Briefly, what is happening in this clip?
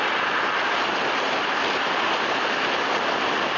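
Steady rush of air and running noise of a regional train at speed, heard from an open carriage window.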